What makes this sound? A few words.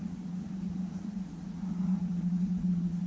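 hum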